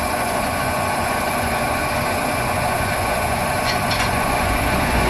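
Bench drill press running steadily, spinning a wire wheel brush while a motorcycle engine valve is held against it to scrub off carbon deposits. A motor hum sits under the wire-brushing noise.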